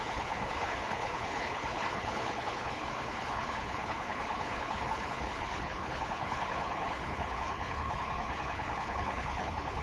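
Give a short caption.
Seibu 6000 series electric train running between stations, heard from inside the car above the line breaker: steady rumble of wheels on rail with the whine of its Hitachi GTO inverter and traction motors.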